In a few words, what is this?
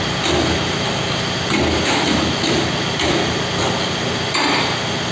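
alignment clamp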